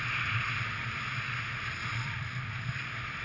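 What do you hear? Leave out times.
Skis sliding and carving on groomed corduroy snow, a steady hiss, with wind rushing over the camera's microphone.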